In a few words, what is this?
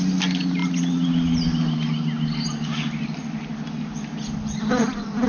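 fly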